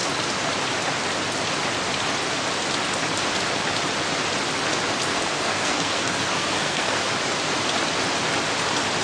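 Steady rain falling on a gravel desert yard, with one sharp tap near the end.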